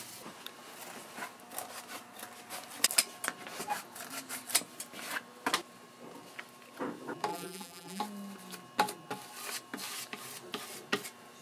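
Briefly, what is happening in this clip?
Shoemaker's bench handwork.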